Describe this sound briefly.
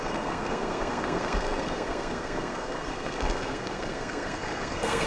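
Steady outdoor background noise, like open-air ambience.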